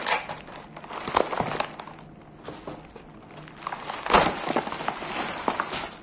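Paper and moulded-pulp packing cut with a knife and torn apart over bubble wrap: rustling, crinkling tears in short bursts, the loudest about four seconds in.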